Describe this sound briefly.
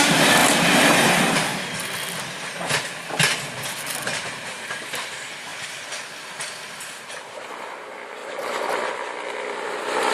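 First-generation diesel multiple unit passing under power.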